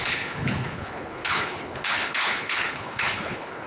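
Chalk writing on a blackboard: about eight short, sharp taps and scrapes at an uneven pace, each fading quickly.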